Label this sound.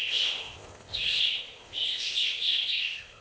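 budgerigar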